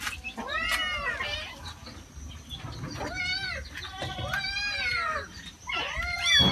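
Several hungry cats meowing over and over, begging as their food is dished out, the calls overlapping and loudest near the end. Light clicks of a spoon against a food tin between the meows.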